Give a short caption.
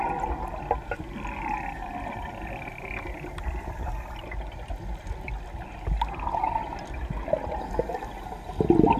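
Scuba diver breathing through a regulator underwater: long rushes of exhaled bubbles.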